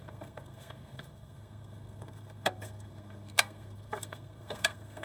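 Sharp clicks and knocks, four or five in the second half, as the valve cover of a Land Rover 200TDI diesel is worked loose and lifted off the cylinder head, over a steady low hum.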